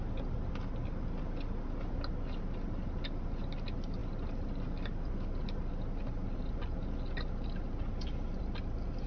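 A person chewing a mouthful of burger close to the microphone, with faint soft mouth clicks scattered through, over a steady low hum.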